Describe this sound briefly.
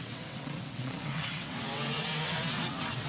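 Enduro dirt bike engine revving up and down as the rider works the throttle and gears through the course.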